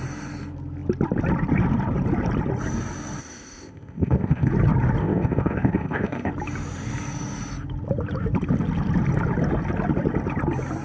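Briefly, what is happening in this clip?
Scuba diver breathing through a regulator underwater: a hiss on each inhale.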